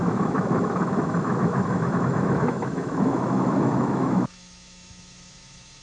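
A loud, steady rushing noise that cuts off suddenly about four seconds in, leaving a faint steady electrical hum from the tape.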